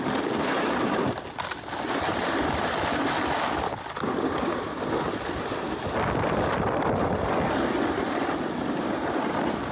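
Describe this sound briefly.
A snowboard riding down a groomed slope: its base and edges scrape and hiss over packed snow.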